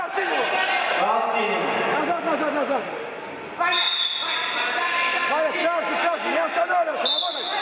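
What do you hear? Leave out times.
Several men's voices shouting over one another, fight-side instructions from coaches.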